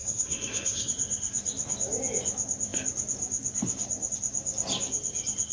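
Insect chirping steadily in the background: a high, pulsing trill at about seven pulses a second, with a couple of faint soft knocks about two and a half and three and a half seconds in.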